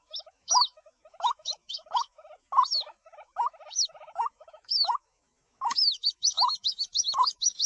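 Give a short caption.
White-breasted waterhen chicks calling for their parent.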